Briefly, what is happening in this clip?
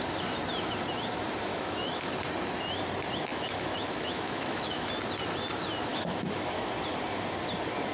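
A few small sharp clicks from a screwdriver tightening the cord clamp on a plastic fan switch box, over a steady hiss.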